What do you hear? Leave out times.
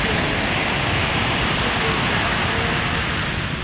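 Steady wash of sea surf on a beach, with wind rumbling on the microphone.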